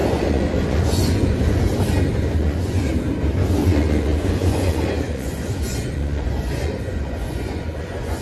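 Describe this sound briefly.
Double-stack intermodal freight train rolling past close by: steel wheels clacking over the rail joints, with heavy rumble and a faint steady wheel squeal.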